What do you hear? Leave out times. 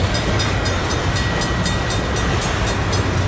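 Covered hopper grain cars of a freight train rolling past at steady speed: a continuous rumble and clatter of steel wheels on the rails, even in level throughout.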